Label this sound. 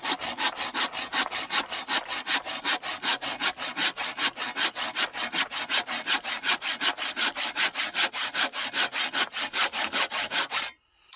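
hand saw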